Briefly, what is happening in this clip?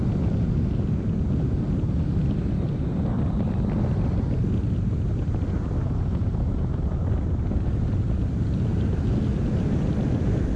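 Rushing airflow buffeting the microphone of a glider-mounted camera in hang-glider flight.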